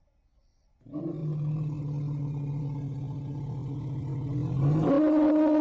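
Elephant calling: a long, steady, low-pitched call begins about a second in, then steps up in pitch and grows louder for its last second before cutting off.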